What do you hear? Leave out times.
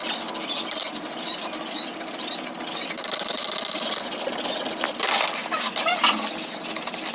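A bristle paintbrush scrubbing dust off LCD monitor circuit boards: dry, scratchy brushing with many small clicks as the bristles catch on components.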